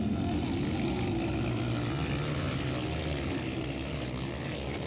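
Several Kawasaki KLX dirt bikes' single-cylinder four-stroke engines racing, revving up and down together in a loud, continuous drone as they take the jumps.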